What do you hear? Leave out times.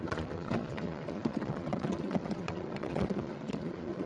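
Marble rolling and clattering down a cardboard marble-run track: a running rumble with many small clicks and knocks against the cardboard walls.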